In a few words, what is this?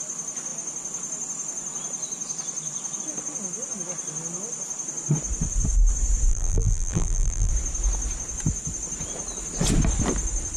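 insects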